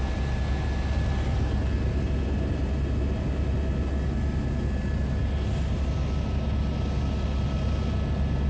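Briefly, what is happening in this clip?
Helicopter in flight heard from inside the cabin: a loud, steady drone of rotor and engine with a deep hum underneath and a few steady whining tones.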